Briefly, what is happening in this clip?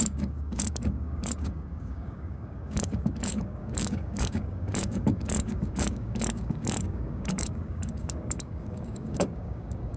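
Ratchet socket wrench clicking as it loosens a 13 mm wiper-arm nut.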